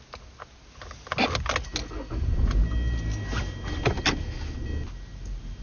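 Car keys jangling at the ignition, with a few clicks. About one and a half seconds in, the car's engine starts and runs, with a steady high tone alongside for about three seconds.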